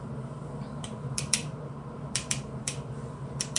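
Small hard objects being handled: a run of sharp, light clicks, a few scattered at first and coming quicker near the end, over a low steady hum.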